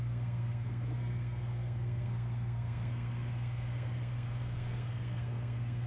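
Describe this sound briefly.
Small outboard motor running at a steady speed, a constant low hum that does not rise or fall, over the rush of wind and water as the boat moves.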